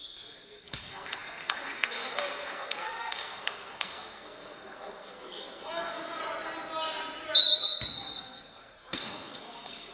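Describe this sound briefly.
Basketball game in a gym: indistinct voices of players and spectators echoing in the hall, with the ball bouncing on the hardwood and scattered short knocks.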